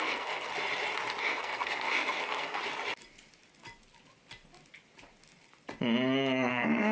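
Bundled-twig whisk beating egg whites for icing in a ceramic bowl, a fast, dense rustle that stops suddenly about two and a half seconds in and is followed by a few faint scrapes. About five and a half seconds in, a man lets out a long, wavering moan.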